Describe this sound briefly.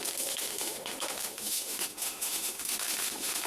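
Blocks of dyed gym chalk crushed and crumbled by hand: a continuous, irregular run of crisp crunches and crackles.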